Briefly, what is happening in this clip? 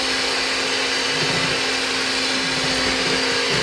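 Hand-held electric mixer beating butter and icing sugar for cream cheese frosting.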